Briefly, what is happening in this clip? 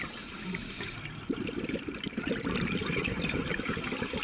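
Scuba diver breathing through a regulator underwater: a short hiss on each inhale.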